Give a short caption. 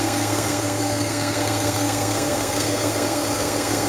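Steady cabin drone inside a Boeing 767-300 with its jet engines at low power: an even rush of noise under a constant low hum and a few steady whining tones, with no rise in thrust.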